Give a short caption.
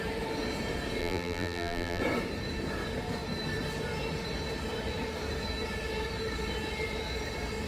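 Empty grain train's covered hopper cars rolling past at speed: a steady rolling rumble with continuous high squealing and ringing from the wheels.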